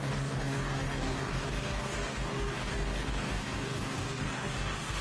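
Zero-turn riding mower's engine running steadily as it drives across the lawn.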